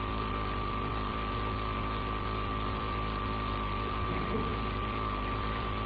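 Steady, faint electrical hum and hiss of the recording, with a thin high tone running through it and no speech.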